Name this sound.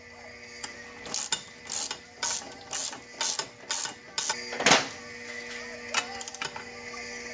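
ratchet wrench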